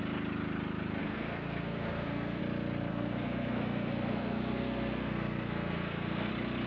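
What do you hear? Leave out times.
Engine of a Philippine outrigger boat (bangka) running steadily under way, its pitch wavering slightly, over a rush of water and wind.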